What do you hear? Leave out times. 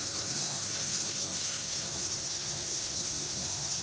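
Shower spray running steadily, water hissing and pattering onto a tiled shower floor and a wet dog, with a steady low hum underneath.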